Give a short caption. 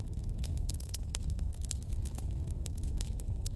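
Wood fire crackling.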